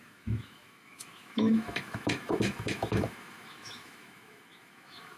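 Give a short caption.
Clear acrylic stamp block set down and pressed onto paper on a desk.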